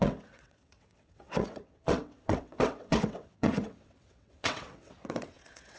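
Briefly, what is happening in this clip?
A cardboard box and its packaging being opened and unpacked by hand: irregular crinkling, tearing and sharp crackling clicks.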